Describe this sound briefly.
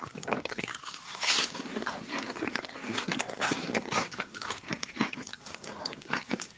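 Close-miked crunching and chewing of crisp pavlova meringue with whipped cream, with loud sharp crunches as each bite breaks the meringue.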